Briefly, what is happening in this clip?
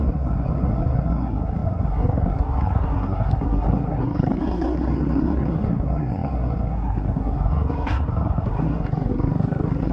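2003 Honda CRF450 dirt bike's single-cylinder four-stroke engine under way off-road, the revs rising and falling with the throttle.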